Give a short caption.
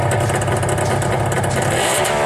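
The crashed 600 snowmobile's two-stroke engine is running.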